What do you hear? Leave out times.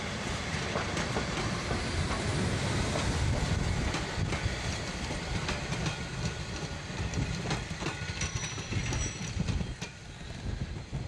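Harz narrow-gauge railway passenger carriages rolling past, their wheels clicking over the rail joints over a low rumble.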